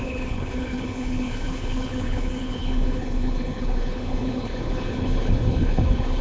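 Container wagons of a freight train rolling past on the rails: steady wheel noise with a steady whining tone over it, and a few knocks near the end.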